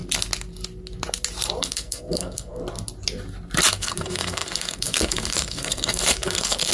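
Foil wrapper of a Pokémon TCG booster pack being torn open by hand and crinkled, with quick crackles throughout and a louder tear just before three and a half seconds in.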